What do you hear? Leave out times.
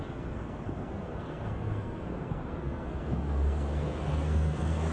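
Steady city road traffic.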